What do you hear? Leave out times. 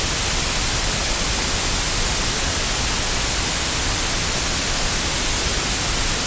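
Steady, even hiss: the amplified noise floor of a microphone preamp at high gain, fed by a 150-ohm XLR dummy load through a shielded XLR cable and boosted 40 dB. The hiss holds even with no hum or buzz coming through, a sign that the cable is picking up no noticeable RFI/EMI interference.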